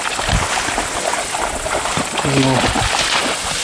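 Tall grass rustling and crackling as someone walks through it, with a short, low murmur from a man's voice a little after halfway.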